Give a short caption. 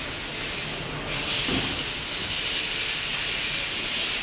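Machine-shop noise from a running CNC and robot cell: a steady hiss with several louder swells of hissing.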